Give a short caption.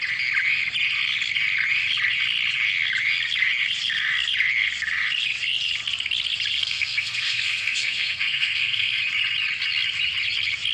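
Swiftlet calls: a dense, continuous chorus of rapid, high twittering chirps. This is the swiftlet lure call used to draw the birds in to a nesting house.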